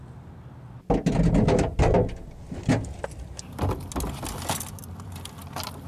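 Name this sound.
car trunk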